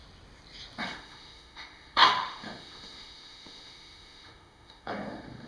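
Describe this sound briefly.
French Bulldog puppy barking in play, three short barks.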